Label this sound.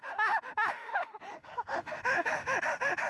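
human voice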